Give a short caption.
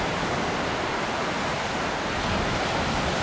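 Wind gusting over the microphone with an irregular low rumble, over a steady wash of choppy river water.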